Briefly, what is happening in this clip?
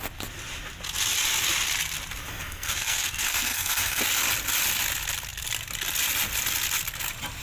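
Clear plastic bags crinkling and rustling in irregular bursts as bagged welding cables are handled and moved about.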